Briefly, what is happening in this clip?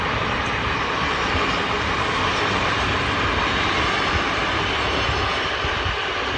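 NS VIRM double-deck electric train passing by, the rumble of its wheels on the rails swelling to a peak mid-way and fading away as it goes.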